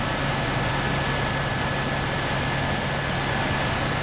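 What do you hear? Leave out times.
Helicopter engine and rotor noise heard from inside the cabin in flight: a steady, loud drone with a thin high whine over it.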